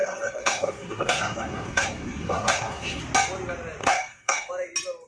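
Hand hammer striking a red-hot iron bar on an anvil plate, a steady run of about nine blows, roughly one every two-thirds of a second. The blows curl the hot bar into a scroll.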